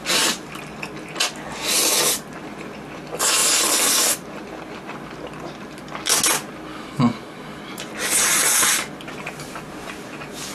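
Stir-fried instant noodles being slurped in about four airy slurps, the longest a little past a third of the way in, with a couple of short clicks from the mouth near the middle.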